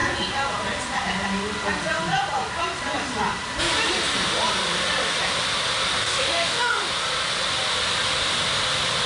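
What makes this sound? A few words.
crowd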